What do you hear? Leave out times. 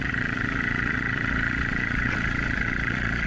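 Honda XR650 dirt bike's single-cylinder four-stroke engine running steadily as it rides a rough dirt trail.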